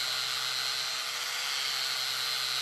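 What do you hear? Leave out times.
Electric random orbital sander running on a solid jackfruit-wood door.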